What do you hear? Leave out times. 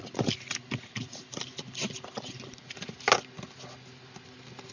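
Hands handling a leather bag panel with a sewn-in zipper on a cutting mat.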